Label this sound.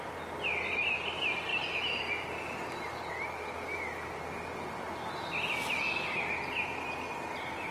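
bird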